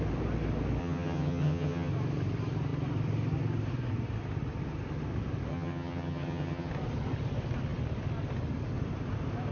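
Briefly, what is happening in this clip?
Motor vehicle engine running steadily at low road speed, with a low, even hum and a rumble of road and tyre noise.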